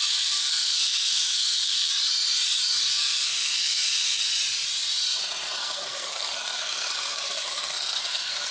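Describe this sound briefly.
Kärcher SC 4 EasyFix steam cleaner jetting steam through its cloth-covered nozzle onto a steering wheel.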